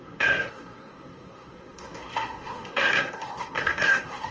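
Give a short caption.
Soaked Bengal gram being tipped and scooped from a steel bowl into a pressure cooker pot.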